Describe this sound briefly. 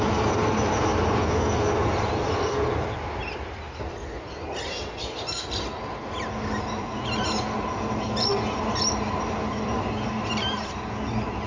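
Adelaide Metro 4000 class electric multiple unit running over a rail bridge.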